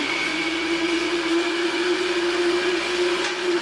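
Countertop blender running steadily, its motor humming as it blends a thick milkshake of milk, vanilla ice cream and banana.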